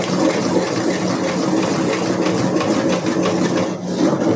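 Wooden spoon stirring thick, softened soap paste briskly in a metal pot: a rapid, even run of scraping and knocking strokes against the pot.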